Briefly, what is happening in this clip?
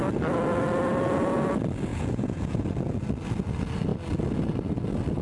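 Shifter kart engine at full throttle, its note climbing through the gears and dropping back at each quick upshift. Two such runs.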